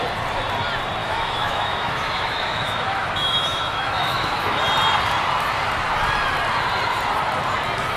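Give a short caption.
Hubbub of a busy multi-court volleyball hall: many overlapping voices of players and spectators, with volleyballs being hit and bouncing, and short high-pitched squeaks now and then.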